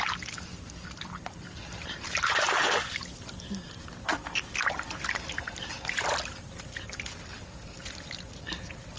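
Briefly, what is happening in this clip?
Shallow water splashing and sloshing in a series of short, irregular splashes.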